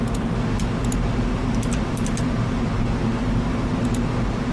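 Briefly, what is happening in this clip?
Computer mouse clicking: scattered single clicks and quick runs of two or three, over a faint steady low hum.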